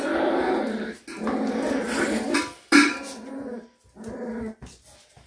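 Cavalier King Charles Spaniel puppies growling in play-fighting, in long rough stretches, with one sharp yap about two and a half seconds in; the growls then come shorter and fainter.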